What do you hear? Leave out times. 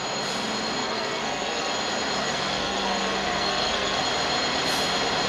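DB Schenker Class 66 diesel locomotive with a freight train approaching, growing steadily louder.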